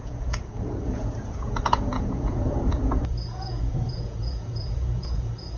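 Light clicks and knocks of plastic PVC conduit and fittings being handled and fitted by hand, clustered in the first half. From about three and a half seconds in, a short high chirp repeats steadily about three times a second, like an insect chirping.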